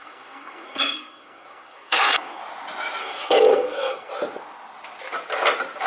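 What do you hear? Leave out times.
Pine workpieces being handled on the metal table of a planer/jointer's mortising attachment: scraping slides and several sharp knocks.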